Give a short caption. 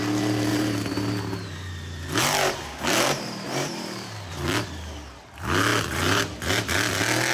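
Monster truck engine revving hard, its pitch swinging up and down, with several short, loud bursts of throttle.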